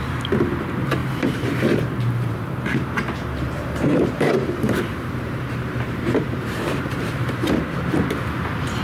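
Cockpit tub of a model jet being pushed and worked into place in its fuselage by hand: scattered knocks, taps and scrapes, the loudest pair about four seconds in.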